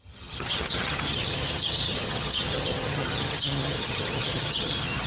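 Outdoor ambience fading in after a moment of silence: small birds giving short, high chirps every half second or so over a faint insect buzz.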